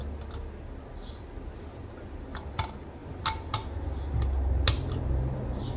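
Scattered small metallic clicks and ticks of screws and a screwdriver being worked into an Edelbrock 1406 carburettor's top cover, a few at the start and a cluster about two and a half to three and a half seconds in. A low rumble swells in the second half.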